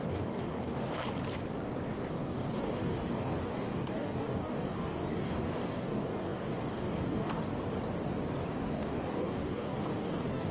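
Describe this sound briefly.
Steady rush of a fast-flowing river, with a few faint clicks from handling.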